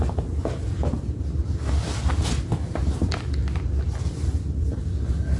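Sneakers and socks being pried and kicked off feet without hands on a wooden floor: rustling and scuffing of fabric and shoe rubber, with scattered light knocks of shoes against the floor.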